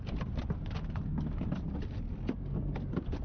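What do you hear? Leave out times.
Wind buffeting the microphone over a steady low rumble on a small fishing boat at sea.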